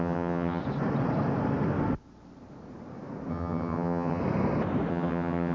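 Steady rushing outdoor noise on a camcorder's microphone, with no distinct event in it. It cuts out abruptly about two seconds in at a break in the recording, then swells gradually back to the same steady level.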